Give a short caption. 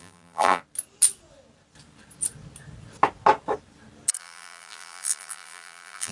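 Small steel hardware clinking as it is handled: bolts, nuts and washers knocking against each other, the steel brackets and the wooden tabletop in a string of separate sharp clinks.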